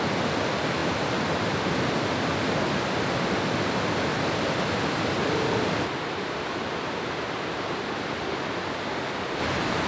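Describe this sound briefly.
Rushing water of river rapids and a waterfall, a steady hiss-like rush with no tune or rhythm.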